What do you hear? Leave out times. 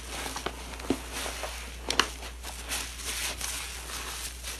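Soapy sponges squeezed by hand in a bowl of thick detergent foam: soft wet squelches and crackling foam, with small irregular pops and drips.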